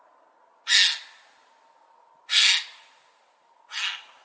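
Magpie giving three short, harsh calls about a second and a half apart, the last one quieter.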